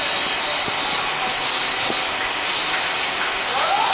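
Battery-powered Rail King toy train running on its plastic track: its small motor and wheels make a steady whirring hiss, with a few faint clicks.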